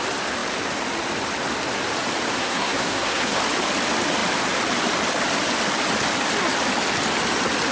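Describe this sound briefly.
Mountain stream flowing, a steady, even noise of running water.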